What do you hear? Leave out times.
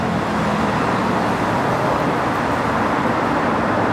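Road traffic on a city street: cars and a bus passing.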